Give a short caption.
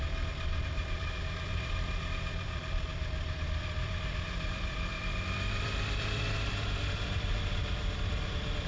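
Adly Hurricane 320 quad's engine running steadily as it rides.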